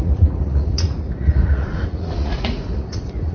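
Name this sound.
glass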